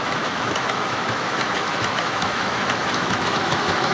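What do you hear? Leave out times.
OO-gauge model freight train of bogie hopper wagons running along the track: a steady rolling hiss of small wheels on rail with quick clicks over the rail joints.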